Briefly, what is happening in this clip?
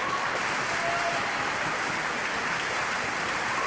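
Concert audience applauding after an orchestral aria.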